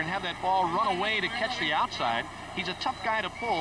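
Speech at a lower level than the hosts' talk, most likely the play-by-play commentary of the old baseball TV broadcast playing under them.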